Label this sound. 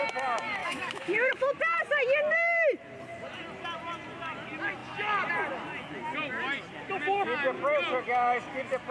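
crowd shouting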